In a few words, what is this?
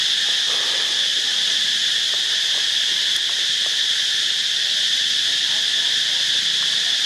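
insects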